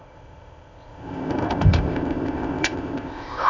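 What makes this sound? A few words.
car horn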